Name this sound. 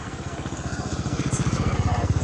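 motorcycle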